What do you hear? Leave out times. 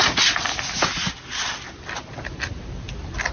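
Pages of a large hardcover picture book being turned by hand.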